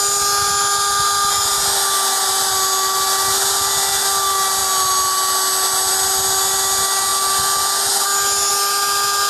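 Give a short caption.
Compact trim router running at full speed with a steady high whine, its quarter-inch four-flute bit widening a hole in a board for a T-nut insert; the pitch wavers slightly as the bit cuts.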